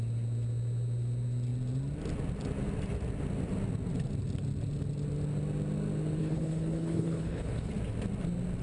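Nissan GT-R's twin-turbo V6 heard from inside the cabin under steady load as the car gains speed, over a low rumble of road noise. The engine note steps up about one and a half seconds in, climbs slowly, then shifts and holds near the end.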